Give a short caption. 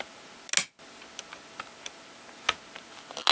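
Lego Technic plastic parts clicking and snapping together as a model is built by hand: scattered single clicks.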